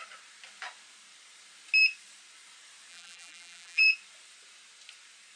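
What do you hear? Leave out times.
Hobby LiPo charger beeping.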